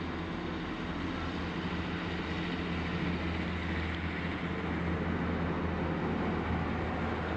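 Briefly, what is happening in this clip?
Diesel multiple unit trains, class 153 among them, with their engines running at the platform: a steady low drone.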